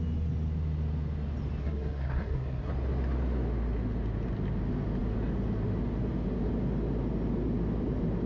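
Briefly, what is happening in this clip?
Bombardier Dash 8-Q200's Pratt & Whitney PW123 turboprop engine and propeller running at low power while the aircraft taxis after landing, heard inside the cabin next to the engine. It is a steady, loud low drone with several humming tones.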